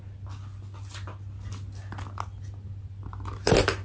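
Hands handling a leather handbag: faint rustles and small taps, with one louder rustling knock about three and a half seconds in, over a low steady hum.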